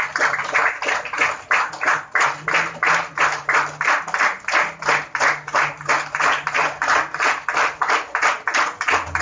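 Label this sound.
crowd clapping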